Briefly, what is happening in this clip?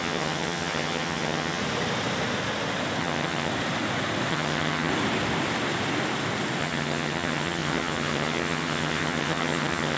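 Loud, steady rush of whitewater pouring over a rocky waterfall and cascading through the rapids below, an even, unbroken roar.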